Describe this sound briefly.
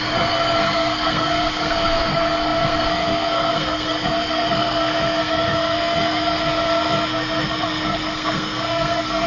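Dr.coffee H10 automatic coffee machine frothing and dispensing milk: its pump and frother run steadily with a whine.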